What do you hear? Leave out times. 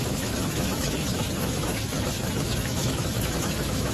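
Steady rain falling: an even hiss with many small drop ticks.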